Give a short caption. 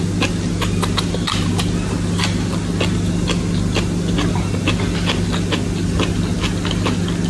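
A person chewing raw salad greens and vegetables with the mouth, many small crisp crunches and wet clicks, over a steady low hum in the room.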